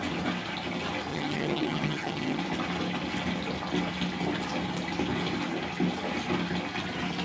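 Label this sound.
bath tap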